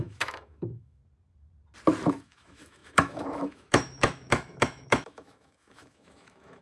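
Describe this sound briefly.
A steel scraper scraping old paint and shellac off wood: runs of sharp scrapes and clicks with short pauses between them.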